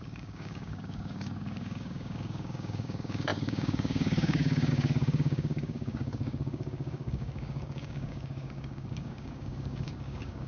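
A motorcycle engine passing close by: it swells to its loudest about four and a half seconds in, its pitch dropping as it goes past, and the engine hum carries on after. Tyres crunch on the loose gravel of the rough road surface.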